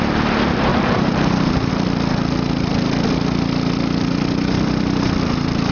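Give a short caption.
Briggs & Stratton LO206 single-cylinder four-stroke kart engine running at racing speed, heard onboard, its pitch rising and dipping as the kart goes through corners and down straights.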